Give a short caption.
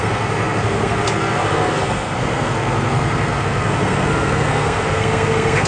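Diesel truck engine running steadily, a constant low drone heard from inside the cab while driving.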